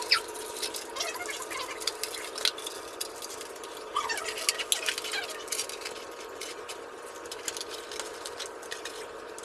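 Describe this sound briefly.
3D puzzle pieces being handled and pressed together by hand: scattered light clicks, taps and rustles, with a faint steady hum underneath.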